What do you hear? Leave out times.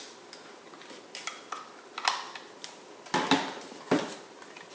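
Handheld craft paper punch and cardstock being handled on a cutting mat: scattered light clicks and clacks.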